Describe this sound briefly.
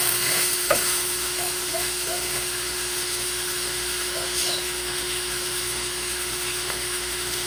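Chicken drumsticks sizzling steadily as they fry in oil in a stainless steel pot.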